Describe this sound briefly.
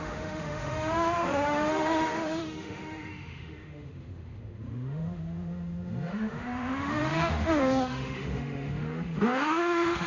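Several single-seat autocross buggies racing on dirt, their high-revving engines rising and falling in pitch as the drivers accelerate out of corners and lift off again.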